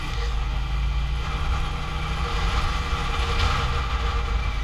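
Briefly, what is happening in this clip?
Riding a motorcycle through city traffic: the bike's engine running under a steady low rumble of wind on the microphone, with other traffic passing. There is one sharp knock late on.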